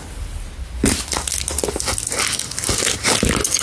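Clear plastic wrap around a small cardboard package crinkling as hands handle it, a string of small crackles and rustles starting about a second in.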